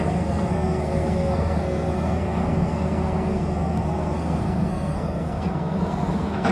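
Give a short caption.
Tata Hitachi crawler excavator's diesel engine running steadily under digging load, a low hum with a steady tone over it, as the bucket works into rock and soil.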